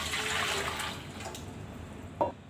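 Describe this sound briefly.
Water poured into a steel cooking pot.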